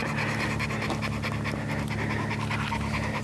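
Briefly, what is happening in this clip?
Boxer dog panting quickly and evenly, tongue out, resting after a climb.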